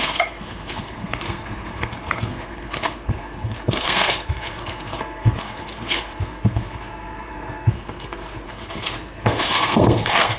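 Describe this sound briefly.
Wooden rolling pin rolling out dough on parchment paper.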